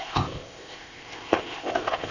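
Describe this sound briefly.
A steel spoon stirring chicken in thick masala in a metal pot.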